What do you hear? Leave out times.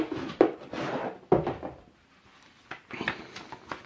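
Paper instruction leaflets and cardboard packaging being handled and rustled, in irregular bursts with a few sharp knocks.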